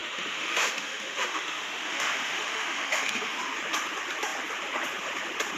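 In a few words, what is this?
noise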